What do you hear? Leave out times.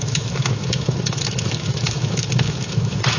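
Logs burning in an open fireplace: irregular sharp crackles and pops over a steady low rumble.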